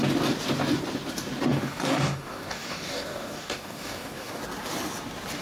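Handling of a cardboard advent calendar compartment as a cloth bottle bag is pulled out and unfolded: scattered knocks and rustles, the loudest about one and a half seconds in.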